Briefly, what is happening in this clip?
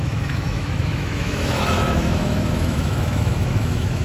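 Street ambience dominated by a steady low rumble of road traffic.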